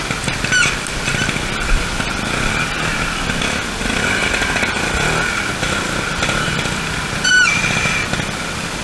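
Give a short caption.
Trials motorcycle engine running at low revs with blips of throttle as the bike picks its way over rough, rocky ground.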